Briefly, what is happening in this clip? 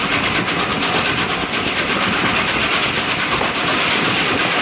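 Steam train running at speed, heard from an open carriage window: steady wheel clatter over the rail joints and wind rush.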